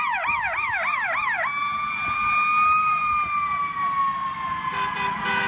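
Emergency vehicle sirens on passing fire apparatus. A fast yelp siren, about four falling sweeps a second, sounds over a steady siren tone and cuts off about one and a half seconds in. The steady tone carries on, rising a little and then slowly falling in pitch, with a few short horn blasts near the end.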